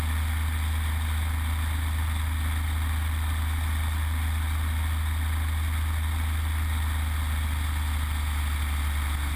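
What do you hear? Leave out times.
Yak-52's nine-cylinder M-14P radial engine and propeller running steadily in flight, heard from inside the cockpit as a loud, constant low drone.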